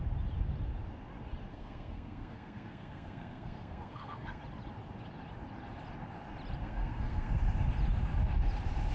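7.25-inch gauge live steam Union Pacific Big Boy model locomotive hauling a train of scale freight cars: the running locomotive and wagon wheels on the rails, getting louder about two-thirds of the way in as it comes closer.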